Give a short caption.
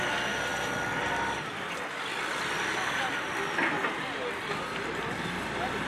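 A heavy earthmoving machine running, with high whines that rise and fall, over the chatter of a crowd.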